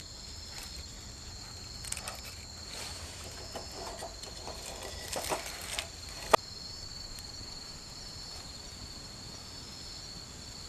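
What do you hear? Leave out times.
Steady high-pitched chorus of insects.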